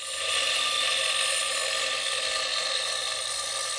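A Darex bench sharpener's thin abrasive disc grinds a TIG tungsten electrode spun in a cordless drill chuck. It makes a steady, high grinding hiss over a motor whine, building up in the first half second and then holding even.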